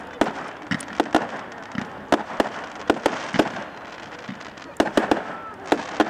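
Aerial fireworks going off: an irregular string of sharp bangs and cracks, about fifteen in all, with a brief lull about two-thirds of the way through.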